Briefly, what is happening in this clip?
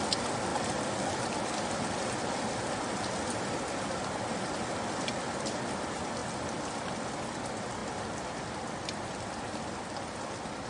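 Heavy rain splashing onto a wet surface: a steady hiss with occasional sharper drop hits.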